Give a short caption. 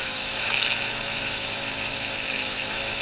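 Small gasoline engine of lawn equipment running steadily at high throttle, its pitch wavering slightly as it works through the grass.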